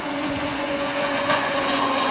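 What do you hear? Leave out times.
Radio-controlled speedboat's motor running at speed.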